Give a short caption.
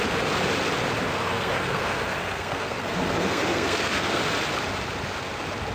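Steady rushing of wind on the microphone mixed with the wash of water along a passing container ship's hull.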